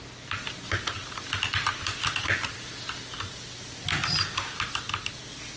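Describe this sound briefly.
Fast, continuous typing on a Royal Kludge RK61 60% mechanical keyboard: a rapid clatter of key presses.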